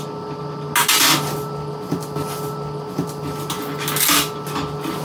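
A few sharp clicks and taps of hands and tools working the LED backlight strips out of a TV, the loudest about four seconds in, over a steady low hum.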